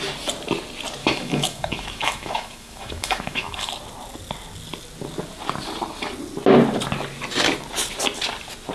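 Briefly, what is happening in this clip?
Close-up chewing and biting of stuffed baked pastry: wet mouth clicks, smacks and soft crunches go on throughout.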